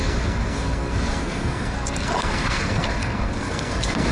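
Canoe being paddled, with a few sharp knocks, the loudest near the end, over a steady low wind rumble on the microphone.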